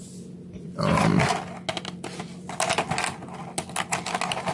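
Quick, irregular light clicks and taps of small plastic parts and packaging being handled, after a short rustle about a second in.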